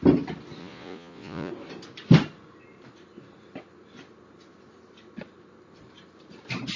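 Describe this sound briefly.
Kitchen handling sounds: scattered knocks, clicks and clatter of things being moved and cupboard doors being worked.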